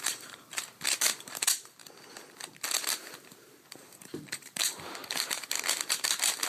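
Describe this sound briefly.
Plastic layers of a Dayan Guhong V2 3x3 speedcube clicking and clacking as they are turned by hand, in quick flurries of turns with short pauses between them.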